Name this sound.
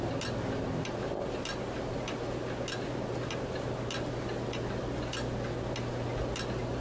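wall clock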